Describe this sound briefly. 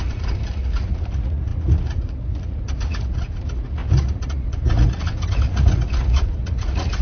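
Moving bus heard from on board: a steady low engine and road rumble, with occasional knocks and rattles from the bus body.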